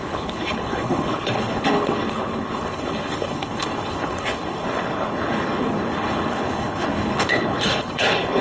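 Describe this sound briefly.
A cauldron of meat broth cooking with a steady bubbling hiss. About ten sharp knocks and clinks of utensils are scattered through it.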